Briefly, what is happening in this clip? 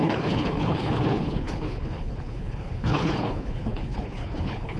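Steady low rumble of a fishing vessel's engine and deck machinery, with occasional knocks and clatter as frozen fish are handled into metal bins.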